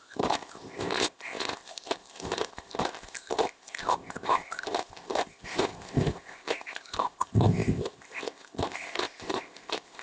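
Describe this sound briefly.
Close-miked biting and chewing of broken baked-clay (terracotta) pot pieces.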